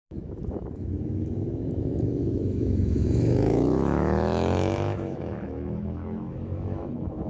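Harley-Davidson Dyna Super Glide's V-twin, built to 95 cubic inches with high compression, 510 cams and an S&S Super E carburettor, running through a Supertrapp SuperMeg exhaust as the bike rolls on the throttle in first gear and passes close by. The engine note rises in pitch and swells to its loudest about four seconds in as the bike goes past, then drops and fades as it rides away.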